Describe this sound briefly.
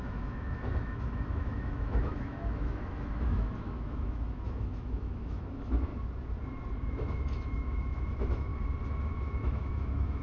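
Diesel railcar running along the line, heard from inside the front of the car. A steady engine and wheel rumble carries whine tones that slowly rise in pitch, with occasional sharp clicks as the wheels cross rail joints.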